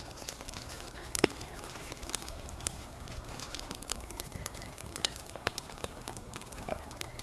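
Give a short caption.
Paper wrapping crinkling and rustling, with a knife working on a wooden stick, over scattered sharp crackles from a bed of campfire embers; two snaps stand out above the rest.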